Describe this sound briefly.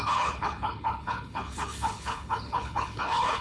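Chickens clucking in a long run of short repeated calls, over a steady low hum.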